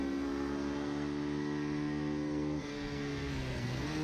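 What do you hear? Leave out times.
Single-cylinder four-stroke engine of a Ducati 250 bevel-drive racing motorcycle, heard from onboard at speed.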